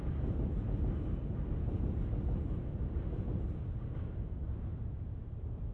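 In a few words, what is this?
train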